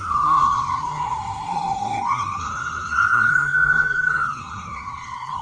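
An emergency vehicle's wailing siren: the pitch slides slowly down for about two seconds, jumps back up, climbs for a couple of seconds, then slides down again near the end.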